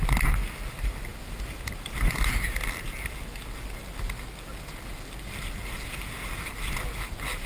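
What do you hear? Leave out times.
Alpine ski boot buckles being done up: a few sharp snaps.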